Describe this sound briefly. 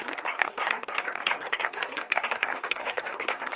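Audience applauding: many hands clapping together, sustained throughout with small swells and no break.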